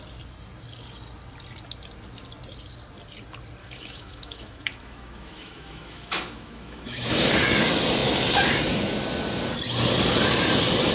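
Tap water running faintly into a restroom sink for about seven seconds. Then a Dyson Airblade dB hand dryer starts with a loud, steady rush of air and a thin high whine. Its level dips for about a second near the end before coming back to full.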